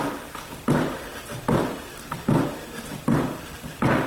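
Trainers landing on a wooden sports-hall floor while running on the spot with high knees: about six thuds, one every 0.8 s or so, with softer taps between. Each thud has a short echo.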